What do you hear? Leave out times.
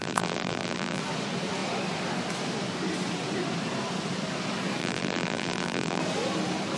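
Show lambs bleating.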